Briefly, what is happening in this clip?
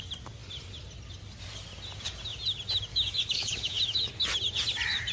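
A group of baby chicks peeping continuously: rapid, high, short cheeps that each fall in pitch, overlapping one another.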